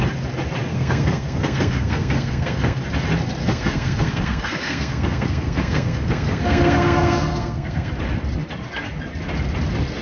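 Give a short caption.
A passenger train rolling along, heard from an open car: a steady rumble with wheels clacking over the rail joints.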